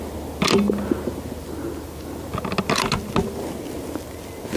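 Shots from a .22 LR bolt-action rifle, heard at the target end: a sharp crack with a short ringing about two-thirds of a second in, then two cracks close together about three seconds in and a faint one near the end.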